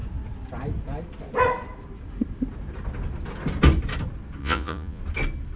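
A dog barks from behind the gate about one and a half seconds in. Two sharp knocks follow, about three and a half and four and a half seconds in, as the metal gate is unlatched and pulled open.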